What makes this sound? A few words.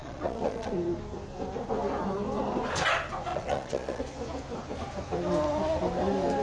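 chicken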